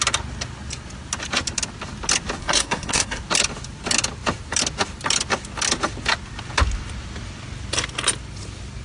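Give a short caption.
Plastic and metal clicking and rattling as an aftermarket car stereo in its mounting bracket is pushed and worked into the dash opening.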